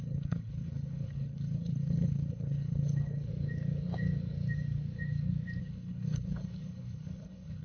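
A steady low rumble, with a faint high chirp repeated about half a dozen times in the middle.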